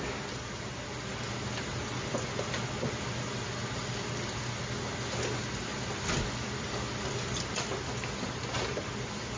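Diced onion and bell pepper sizzling in oil on a hot greased flat-top griddle, with a few scattered pops.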